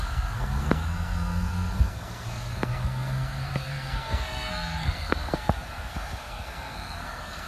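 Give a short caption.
Battery-electric RC Sport Cub model plane's motor and propeller whining as it flies past overhead, the pitch sliding up and down as it comes and goes. A low rumble and scattered clicks sit underneath.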